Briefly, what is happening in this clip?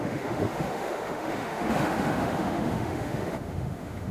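Sea waves breaking and washing up a sandy beach, a steady rushing surf that swells and ebbs.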